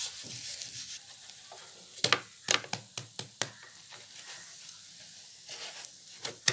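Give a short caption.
Batter-dipped bread slices frying on a flat non-stick pan, a steady sizzle as their edges are fried.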